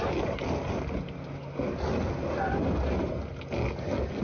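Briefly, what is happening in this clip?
Rivian R1T electric pickup crawling up a rocky dirt trail: tyres crunching and grinding over rock and loose dirt in an irregular crackle, with wind rumbling on the microphone.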